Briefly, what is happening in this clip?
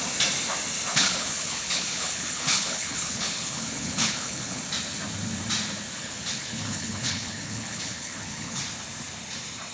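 GWR 5700-class pannier tank steam locomotive 4612 working slowly past at close range.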